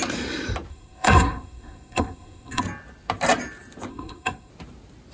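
Small screwdriver and fingers clicking and scraping against a gas hob's control-knob spindle and its dust seal while the seal is worked into place. One sharp click about a second in is the loudest, followed by fainter clicks and taps roughly every second.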